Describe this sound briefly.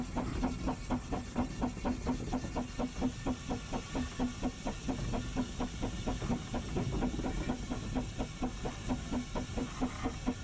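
Narrow-gauge steam locomotive No. 7 'Tom Rolt' working along under steam, heard close up from on the engine: a steady run of evenly spaced exhaust chuffs over continuous steam hiss.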